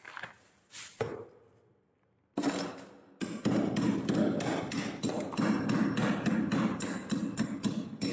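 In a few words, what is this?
ice scraping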